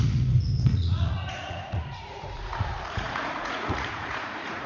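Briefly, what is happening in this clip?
Volleyball game sounds in a reverberant gym: players and spectators shouting through the rally.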